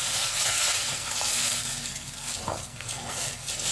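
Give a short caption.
A metal spoon scooping and scraping a grated taro mixture in a stainless steel bowl, with soft rustling and a couple of light clicks of the spoon on the bowl.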